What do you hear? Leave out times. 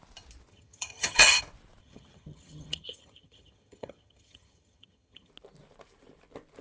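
Stainless steel mixer pot being handled and scraped out with a silicone spatula, with soft scrapes and light knocks of the pot.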